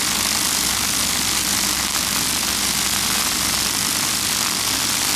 Soundscapes > Other
Ten minutes at: The Power Plant second placement
Field recording taken beneath the towers of a power plant adjacent to its dam. The foreground is the crackling sound of electricity passing through the cables, surrounded by the sounds of nature: grasshoppers, cicadas, crickets, and a few cars in the distance.
cicadas, crickets, electricity, field-recording, grasshopper, insects, lightning, nature, powerplant, summer